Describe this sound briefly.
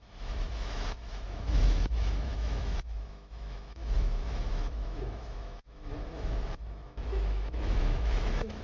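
Wind rumbling and buffeting on the microphone in uneven gusts.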